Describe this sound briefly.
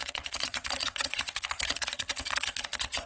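Typing on a Skyloong SK64 60% keyboard with its stock keycaps and clicky optical blue switches: a dense, fast stream of key clacks.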